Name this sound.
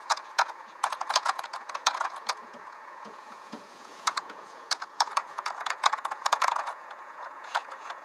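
clicking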